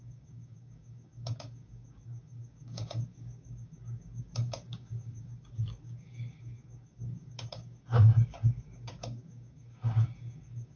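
Scattered clicks and taps on a computer keyboard and mouse, a second or two apart, with the loudest cluster about eight seconds in, over a low steady hum.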